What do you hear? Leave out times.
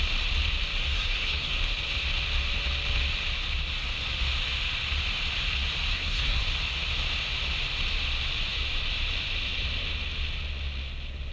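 Kawasaki Zephyr 750's air-cooled inline-four engine under way at road speed, mixed with heavy wind rush.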